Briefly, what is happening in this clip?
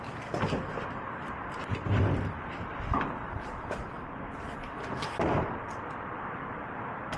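Lightweight door panel being pulled off a BMW E36 door, knocking against the door shell in a handful of separate clunks.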